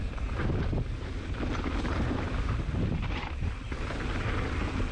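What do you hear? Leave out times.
Wind buffeting a GoPro HERO9's microphone on a fast mountain-bike descent, mixed with the tyres rolling over dirt and loose stones and the bike rattling over bumps.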